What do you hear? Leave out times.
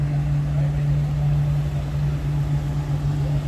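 Parked GMC van's engine idling: a steady low hum.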